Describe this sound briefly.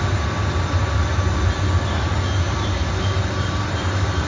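Steady drone of foam-cutting machinery and its conveyor tables running, with a strong low hum and a faint steady whine above it.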